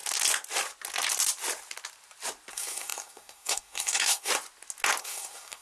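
Hands squeezing and folding thick slime, giving a run of short crackly bursts about every half second as it is pressed and pulled apart, with one sharper pop a little after four and a half seconds in.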